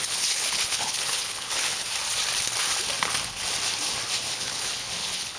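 Dry fallen leaves rustling and crackling continuously as dogs run and play through them on a leaf-covered lawn.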